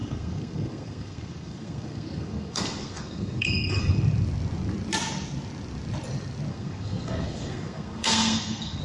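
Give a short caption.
Badminton rackets striking a shuttlecock in a rally.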